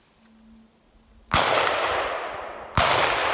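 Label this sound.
gunshot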